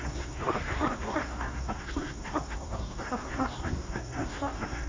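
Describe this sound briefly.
A flock of birds calling in a dense, continuous chorus of short overlapping calls.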